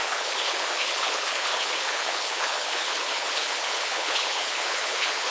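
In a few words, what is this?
rain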